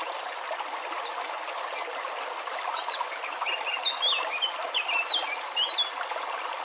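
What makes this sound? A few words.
birds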